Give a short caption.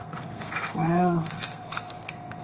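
A TI-99/4A's plastic keyboard membrane sheets being peeled apart and handled, giving scattered crinkles and small clicks.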